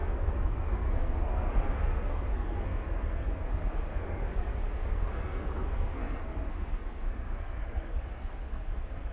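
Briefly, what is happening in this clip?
Airbus A330 airliner's twin jet engines at high thrust on the runway: a deep rumble and broad roar.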